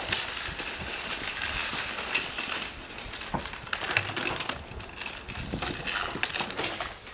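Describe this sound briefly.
Railway station ambience.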